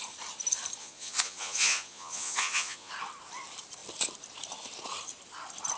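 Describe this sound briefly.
Dogs playing rough, with short yips and whines and many quick, sharp noises scattered throughout.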